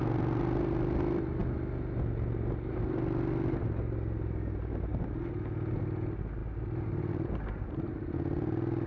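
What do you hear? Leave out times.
Honda NC700's parallel-twin engine running at low to middling revs on a rough gravel track, with stones clattering under the tyres.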